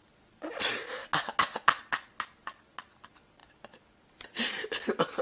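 A person laughing in two breathy bouts, each a run of short bursts that trail off, the second about four seconds in.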